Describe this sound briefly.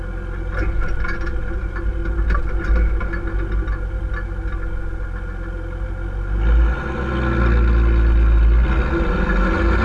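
1992 Toyota HDJ80 Land Cruiser's 4.2-litre turbo-diesel six running through a 2.25-inch exhaust.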